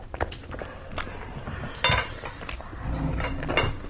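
Eating sounds at a table: scattered sharp clicks and light clinks of china plates and tableware as food is picked up and eaten by hand, with mouth noises of chewing.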